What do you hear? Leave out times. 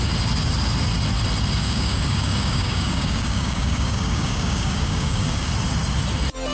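Rear freehub of a Fnhon Blast folding bike ticking in a rapid, steady buzz as the rear wheel spins freely off the ground.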